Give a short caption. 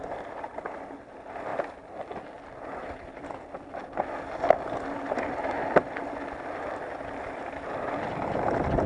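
Mountain bike rolling fast down a dry dirt and stone trail: tyres crunching over loose ground, with frequent knocks and rattles from the bike as it hits bumps.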